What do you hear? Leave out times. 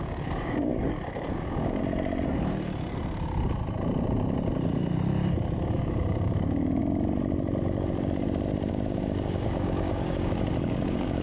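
2019 Beta Xtrainer's two-stroke engine running under way on a dirt ride.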